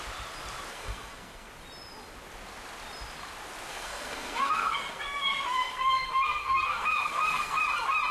Sea Seagulls on cliff
Seagulls nesting on a cliff at Etrétat (Northern France).
cliff, field-recording, nature, sea, seagulls